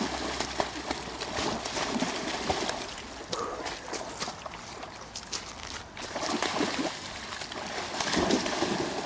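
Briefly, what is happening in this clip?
A large dog wading and running through a shallow river, splashing and sloshing water in irregular surges.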